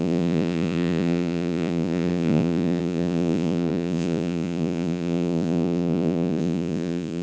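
Steady wind rush and road rumble on the microphone of a camera moving along the street at riding speed.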